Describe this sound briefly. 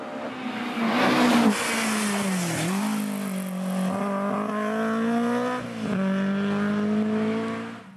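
Historic rally cars, among them a Ford Escort Mk2 and a Renault 5 Turbo, driven hard one after another.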